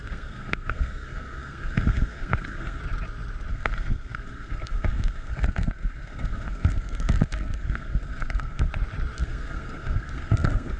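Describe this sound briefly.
KTM 300 EXC two-stroke dirt bike engine under hard riding on rough ground.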